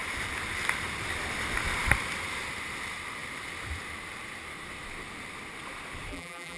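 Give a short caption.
Rushing river water, a steady noise.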